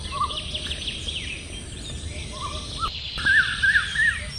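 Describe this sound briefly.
Small birds chirping and twittering continuously in many short rapid calls, over a steady high hiss.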